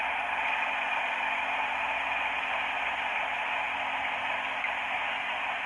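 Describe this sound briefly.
Class 31 diesel engine sound from a Legomanbiffo ESU DCC sound decoder, playing through the model locomotive's small speaker and running down.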